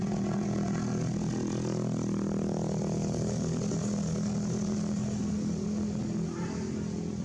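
A motor engine running steadily, with a constant low hum.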